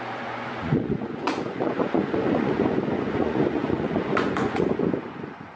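Mondial Maxi Power 40 cm 140 W table fan running with a steady hum. About half a second in, its airflow turns onto the microphone and buffets it with a rough, louder rumble, with a few sharp clicks. The rumble fades near the end.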